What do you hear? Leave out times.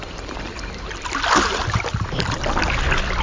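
Sea water splashing and lapping close to the microphone in shallow, choppy water, with irregular splashes of varying strength.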